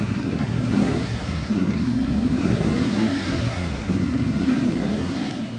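CFMoto 450MT's 449 cc parallel-twin engine revved from idle in a stationary sound check, the pitch rising and falling back three times.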